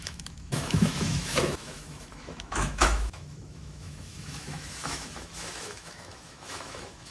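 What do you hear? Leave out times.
Hotel room door being opened, with clicks and rustling.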